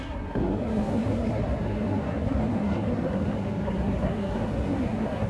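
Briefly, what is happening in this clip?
Electric blower fan of a giant inflatable Minion figure running, a steady loud drone with no change in pitch.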